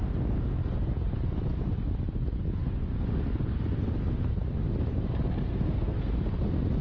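Sports car engine under hard acceleration and cornering through an autocross run, buried in heavy wind buffeting on the microphone from the open driver's window. The low rumble stays steady and loud throughout.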